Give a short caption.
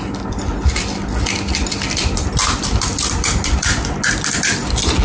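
Spoons and dishes clinking and tapping in irregular, scattered strokes, the clatter of golgappas being filled and eaten from bowls and plates.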